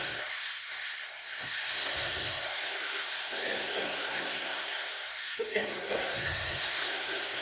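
Steady hiss of machinery running in a woodworking workshop.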